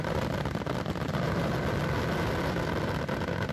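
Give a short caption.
Daytime fireworks: a dense, continuous barrage of rapid bangs and crackling.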